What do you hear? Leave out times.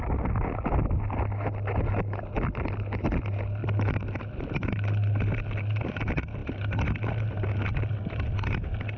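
Underwater sound through a submerged GoPro: a dense, irregular crackle of clicks and pops over a steady low hum.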